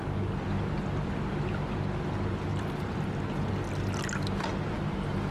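Hot water poured slowly from a glass beaker into a plastic bucket of water, with a short splash and dribble about three and a half seconds in as the beaker is lifted out. A steady low hum runs underneath.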